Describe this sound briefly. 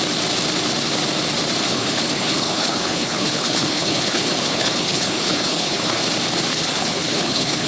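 B-17 bomber's Wright R-1820 Cyclone nine-cylinder radial engines idling steadily with propellers turning. The sound stays loud and even throughout.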